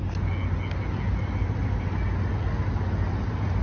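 Steady low hum of a distant engine, with a few faint clicks in the first second or so.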